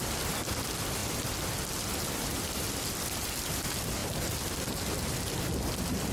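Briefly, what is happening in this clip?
Steady rain with thunder.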